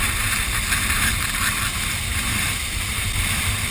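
Wind of about 22 mph buffeting the camera microphone, a steady fluttering low rumble, over the hiss of rough surf.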